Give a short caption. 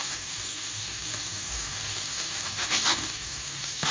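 Kitchen tap running into a sink while a brush scrubs a metal-mesh grill splatter shield.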